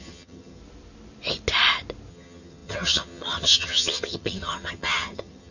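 A boy whispering in several short bursts, beginning a little under one and a half seconds in and stopping shortly before the end.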